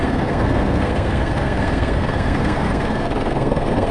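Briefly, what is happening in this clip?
Helicopter running steadily in flight, heard from inside the cabin: a loud, even rush of rotor and turbine noise with a faint steady whine.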